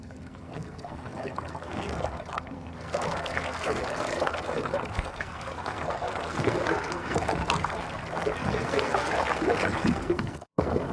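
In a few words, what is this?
fountain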